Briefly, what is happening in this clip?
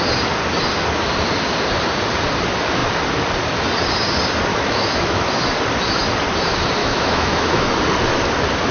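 Steady rush of flowing stream water.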